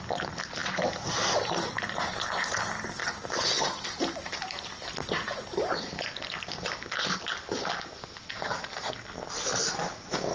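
Pug eating from its food dish: irregular chewing and mouth clicks, with short noisy puffs of breath between them.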